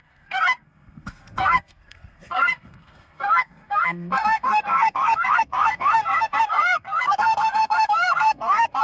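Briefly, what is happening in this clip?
Snow geese honking.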